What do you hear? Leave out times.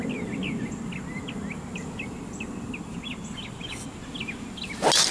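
Driver clubhead striking a golf ball off the tee.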